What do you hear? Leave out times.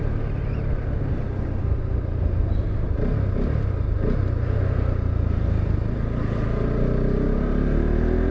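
Bajaj Pulsar RS 200's single-cylinder engine running under way, its pitch rising and falling as the bike accelerates and eases off, over a steady low rumble.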